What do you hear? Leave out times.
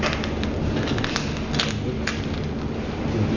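Hard plastic clicks and knocks as a Stormtrooper costume's thermal detonator prop is pressed and fitted onto the armour belt.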